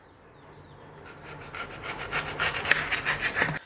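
Kitchen knife sawing through a whole raw apple in quick back-and-forth strokes, a rasping scrape of blade through crisp flesh that grows louder and stops suddenly near the end.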